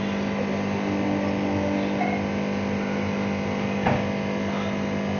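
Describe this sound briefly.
Steady low electrical hum.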